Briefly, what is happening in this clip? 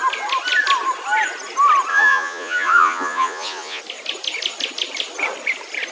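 Songbirds chirping and singing.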